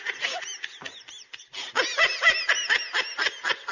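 High-pitched laughter in quick repeated bursts, breaking off briefly about one and a half seconds in, then picking up again.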